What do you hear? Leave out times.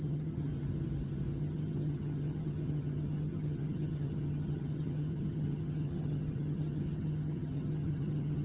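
Steady cabin rumble inside a Boeing 737-700 heard from a window seat over the wing, its CFM56-7B engines running at low power as the airliner taxis slowly.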